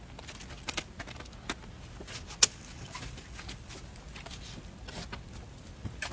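Handling noise from food preparation: scattered light clicks and taps, with one sharp click about two and a half seconds in and a short run of clicks near the end.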